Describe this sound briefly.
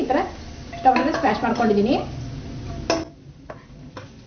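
A steel ladle stirring sambar in an aluminium pressure cooker, with scattered clinks and scrapes of metal against the pot.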